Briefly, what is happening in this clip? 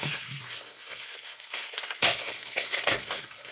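Foil wrappers of trading card packs crinkling and tearing as they are opened, mixed with the light flicking of the cards being handled. It comes in long stretches broken by several short pauses.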